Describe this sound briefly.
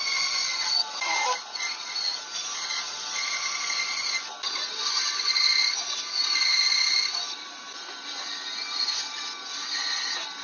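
Band saw running and cutting through a thick block of wood, with a steady high whine and rasp from the blade and a few brief dips in loudness.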